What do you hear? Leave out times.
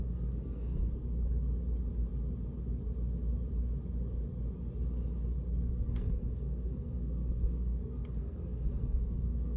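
Steady low rumble, with a few faint short clicks scattered through it.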